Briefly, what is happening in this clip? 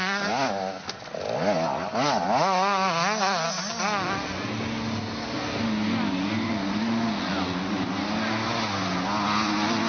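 Enduro motorcycle engines revving up and down in quick bursts as riders work the throttle through the course's obstacles.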